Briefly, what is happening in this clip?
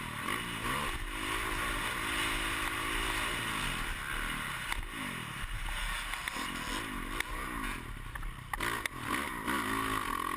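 Motocross dirt bike engine heard from an onboard camera, revving up and down over and over as the throttle is worked around the track.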